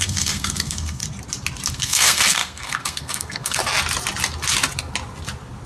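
Foil Pokémon booster pack wrapper being torn open by hand and crinkled, with the loudest rip about two seconds in.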